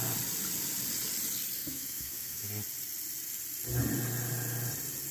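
Garbage disposal motor humming, running again after its reset button was pressed, while tap water runs into a stainless steel sink. The hum stops about half a second in and comes back briefly later on; the water keeps running throughout.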